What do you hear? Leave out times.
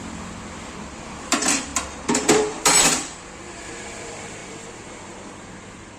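Electric tyre-changing machine working a motorcycle tyre's bead over the rim.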